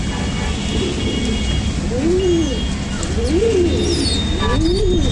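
Domestic pigeons cooing: a run of low coos, each rising and falling, about one a second from roughly one and a half seconds in. Faint high chirps sound in the second half.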